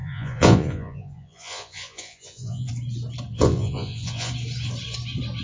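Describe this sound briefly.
Large kitchen knife chopping through a grouper on a wooden chopping board.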